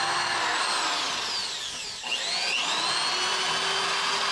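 Corded electric drill boring a pilot hole through a brace's screw hole into a wooden 2x4: the motor runs at speed, slows about two seconds in, then spins back up and runs steadily.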